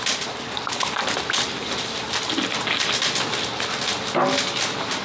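Plastic squeeze bottle of lemon juice squirting and sputtering onto sliced onions in a bowl, with many small clicks and crackles from the bottle; quiet.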